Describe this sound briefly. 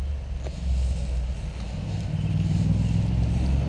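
A car passing on a nearby road.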